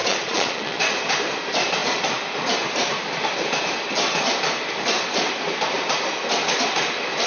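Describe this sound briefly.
Duronto Express coaches running through a station at speed, their wheels clattering fast and steadily over the rail joints with a constant rushing rumble.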